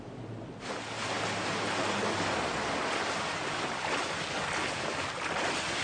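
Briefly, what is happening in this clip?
Sea water splashing and waves slapping.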